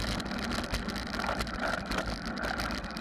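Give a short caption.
Wind buffeting the microphone of a camera on a moving bicycle, over the rumble of tyres on asphalt.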